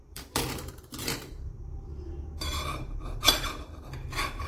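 Serrated table knife scraping and clacking against a plastic plate while cutting and lifting a slice of firm gelatin dessert: a series of short scrapes, the sharpest clack about three and a half seconds in.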